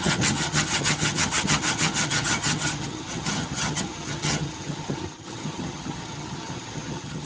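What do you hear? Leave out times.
Hand-held saw blade cutting into the wooden cricket bat at the handle splice, in fast back-and-forth strokes.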